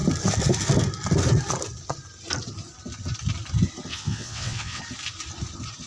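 Irregular low thumps and rustling from walking along a dirt lane with the camera in hand, footsteps and handling noise, heavier in the first couple of seconds and then fainter, with one sharp click about halfway through.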